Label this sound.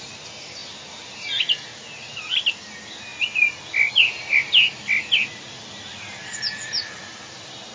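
bird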